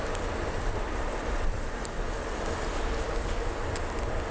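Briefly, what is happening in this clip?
Small campfire of dry twigs and sticks burning, with scattered sharp crackles and pops, over a loud, steady low rumble.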